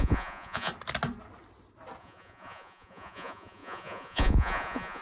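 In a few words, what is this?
rifle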